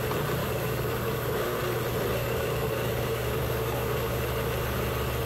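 Electric countertop blender running with a steady hum, puréeing sofrito vegetables (peppers, onions, cilantro, garlic) into a thick sauce. The owner says the blender's motor is dying and smells of burning.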